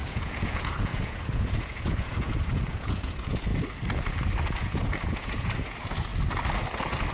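Wind buffeting the microphone of a mountain bike's action camera on a fast descent, over a steady rumble and quick knocks from the tyres and frame rattling along a dirt trail.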